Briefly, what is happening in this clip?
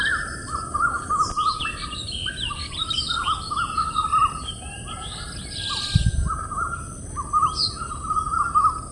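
Birds chirping and calling over one another in a continuous, busy chorus of short, quick notes, with a steady high hiss underneath.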